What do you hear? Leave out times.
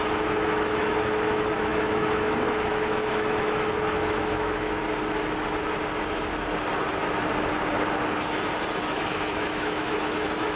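Large metal-spinning lathe running steadily with a big sheet-metal disc turning on it and a forming tool pressed against it. It makes a constant machine hum with two steady tones over a broad hiss.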